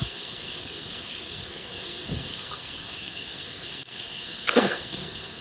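Tap water running into a bathroom sink: a steady hiss. Two soft low thumps come early on and a short vocal sound about five seconds in.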